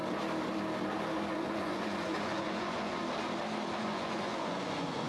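A car's engine held at high revs, loud and steady, with the pitch dipping slightly near the end.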